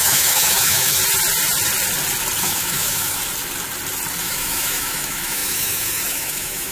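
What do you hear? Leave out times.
Boiled vegetables and their cooking water poured into a kadai of hot oil: a sudden loud sizzling hiss that slowly dies down as the pan fills.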